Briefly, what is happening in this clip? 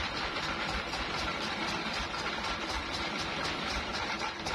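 Sawmill bandsaw machinery running steadily with no log in the cut, a constant mechanical running noise with a fine, fast rattle through it.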